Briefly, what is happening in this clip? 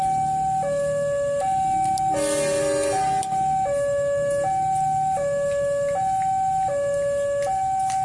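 Railway level-crossing warning alarm sounding two notes in steady alternation, over the low rumble of an approaching train.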